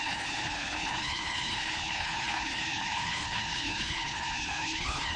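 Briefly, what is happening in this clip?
A GEPRC Cinelog 35 cinewhoop FPV drone on a 6S battery in flight: a steady high whine from its motors and ducted propellers, heard from the camera riding on the drone.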